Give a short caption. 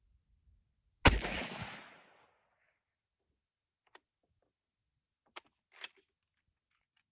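A single rifle shot from a World War II Japanese 7.7 mm Arisaka bolt-action rifle, with a short echoing tail.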